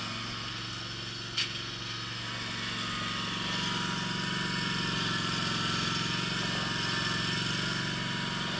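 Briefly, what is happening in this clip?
Scag zero-turn mower engine running steadily while mowing.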